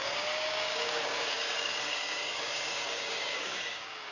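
Angle grinder with a thin cutoff wheel spinning up, then scoring a shallow line along the toe of a weld bead on steel plate, with a steady grinding hiss. About four seconds in the wheel comes off the steel and the motor winds down with a falling whine.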